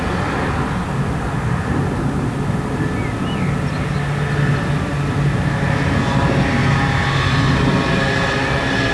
wermelskirchen, berliner straße: terrasse - the city, the country & me: terrasse
stupid friday evening traffic, birds
the city, the country & me: june 17, 2011
Wermelskirchen, Germany, 17 June 2011, 21:29